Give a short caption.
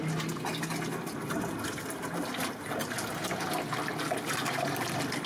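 A hand stirring and sloshing gypsum powder into water in a plastic bucket, mixing plaster: wet sloshing and dribbling.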